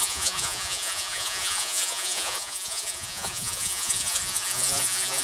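Muddy water pouring steadily through a gap in a mud bank into a woven bamboo basket, splashing onto the small fish caught in it.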